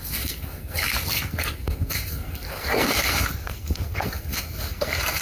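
Rubber boots splashing and sloshing through shallow swamp water and snow, with twigs and brush snapping, as a deer carcass is dragged through. A louder slosh comes a little over two and a half seconds in.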